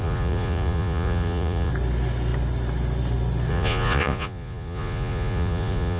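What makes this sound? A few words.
room hum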